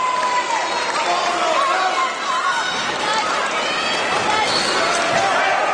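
Busy fencing-hall ambience: voices carrying around a large room, with short high squeaks of fencing shoes on the piste.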